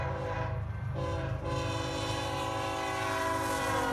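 BNSF freight locomotive's air horn sounding a multi-note chord over the low rumble of the train. The chord shifts about a second in and slides down in pitch near the end as the locomotive passes.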